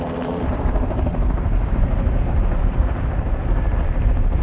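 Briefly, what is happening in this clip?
Low-flying helicopter, a steady drone of rotor and engine with several held tones.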